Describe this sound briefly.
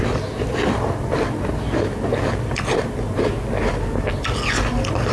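Close-miked crisp raw apple being bitten and chewed: crunchy bites come in a few bursts, with quieter chewing between them.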